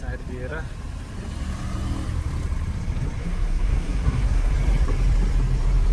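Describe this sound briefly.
Truck engine running, heard from inside the cab as it drives along a rough dirt road.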